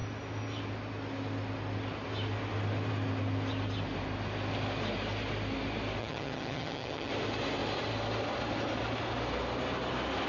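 Traffic noise: a vehicle engine's steady low hum under the noise of passing traffic, which swells about halfway through.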